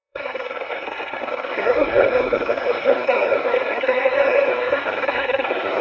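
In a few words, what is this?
CB radio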